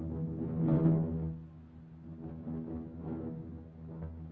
Digulleville, France - Wind inside a mast
Wind recorded inside a tube (windsurf mast), Zoom H6
10 December 2015, 11:20